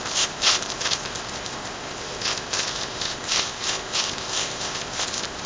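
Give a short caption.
A plastic drinking straw being wiggled and flicked close to a wooden floor.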